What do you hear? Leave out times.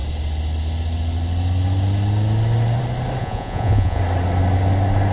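Yamaha FJR1300 inline-four motorcycle engine under way, heard from a camera mounted on the bike, with wind and road noise.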